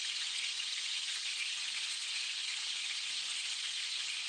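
Raw chicken pieces frying in hot ghee in a large metal pot, a steady sizzle.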